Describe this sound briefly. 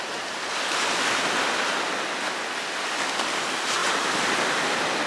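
Black Sea surf: small waves breaking and washing up the beach, a steady rush that swells a couple of times as waves break.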